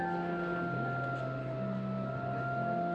monheim, franz böhm str, st gereon, eingang + orgel
morgens vor einer trauung, versammeln der gemeinde, anspielen der orgel, ein kind
soundmap nrw:
social ambiences, topographic field recordings